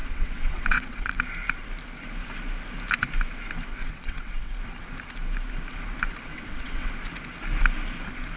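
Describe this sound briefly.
BMX bike ridden on a tarmac track, heard from a handlebar-mounted GoPro: steady wind rumble on the microphone and tyre noise, with frequent irregular rattles and clicks from the bike.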